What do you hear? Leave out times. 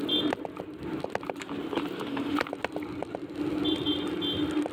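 Riding noise of a two-wheeler on a wet street: a steady hum with a rough rattle.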